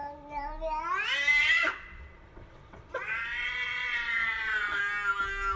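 Domestic cat meowing in two long, drawn-out calls. The first rises in pitch and breaks off about one and a half seconds in. The second starts a second or so later and holds nearly level, sinking slightly toward its end.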